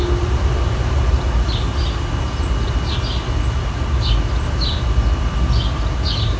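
A bird chirps in short high calls, often in pairs, about once a second, over a steady low rumble.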